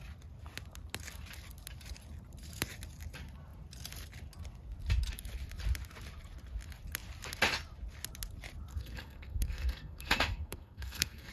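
Wood campfire crackling and snapping: faint, irregular pops and clicks, a few sharper snaps among them.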